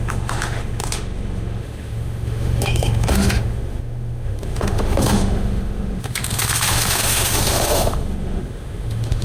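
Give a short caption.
Car tyre rolling slowly over plastic toys and crushing them: a series of cracking, crunching bursts, with the car's engine humming low and steady underneath.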